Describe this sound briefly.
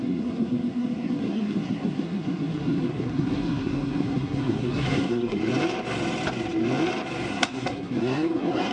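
1990 Corvette ZR-1's 5.7-litre LT5 32-valve V8 running through a Corsa exhaust, just started and idling steadily.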